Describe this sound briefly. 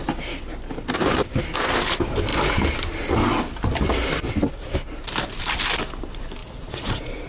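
Cardboard and plastic packaging being handled and torn open.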